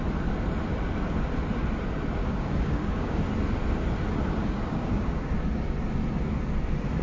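Steady road noise heard from inside a moving car: tyres on asphalt and the engine's low hum, with no separate events.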